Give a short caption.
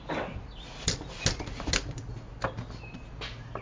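Metal clinks and knocks of a three-jaw gear puller being set and adjusted on the steel output flange of an NP241 transfer case, its jaws and arms tapping against the flange.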